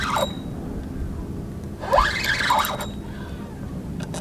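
Spinning reel being cranked against a hooked fish, with a short rising-and-falling whir about every two and a half seconds over a low rumble of wind on the microphone.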